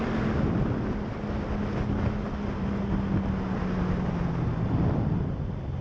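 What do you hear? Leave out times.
Sport motorcycle riding at speed: heavy wind noise buffeting the mounted microphone over a steady engine note that slowly drops in pitch.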